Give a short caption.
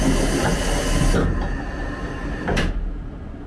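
Train's automatic side door closing.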